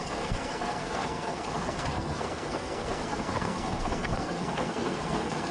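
A motor running steadily, an even mechanical noise with no change in pitch or level.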